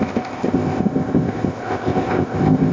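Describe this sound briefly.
Algoma Central GP38-2 diesel locomotive running along snow-covered track, wheels clattering over the rails under a steady whine.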